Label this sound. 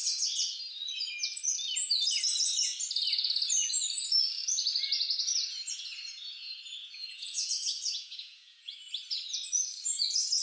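animal chorus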